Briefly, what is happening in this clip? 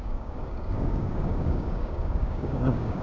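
Road vehicle travelling along a road: steady engine and road noise with a heavy low rumble and no break.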